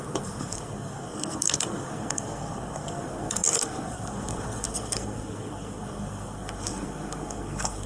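Handling clicks from fingers working at the RC buggy's electric motor and its wiring: two short bursts of sharp clicks about two seconds apart, then a few faint ticks.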